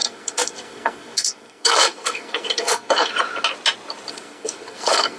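A string of irregular sharp clicks and snaps: small wire cutters snipping bulb leads and the wires being handled against the hard plastic base, as the light bulbs are taken out of the circuit.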